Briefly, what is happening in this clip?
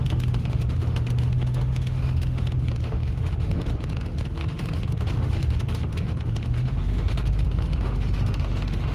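Heavy rain pelting a car's roof and windshield, heard from inside the cabin as a dense crackle of drops over the low steady drone of the car driving on a wet road.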